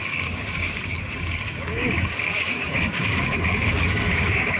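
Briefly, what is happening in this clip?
Combine harvester running steadily as it cuts ripe wheat: a continuous engine drone with a higher, steady whirring over it.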